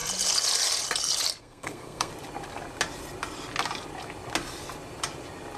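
Dry pasta shells poured into a pot of boiling water, a loud hissing splash for about two seconds that stops suddenly. Then the water bubbles more quietly while a metal spoon stirs the shells, with scattered clicks against the steel pot.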